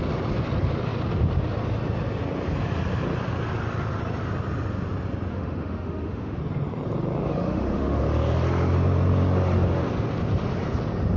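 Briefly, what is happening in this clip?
Honda Forza 300 scooter's single-cylinder engine under way, its note rising and falling several times as the throttle is opened and eased, over a steady rush of wind and road noise on the microphone.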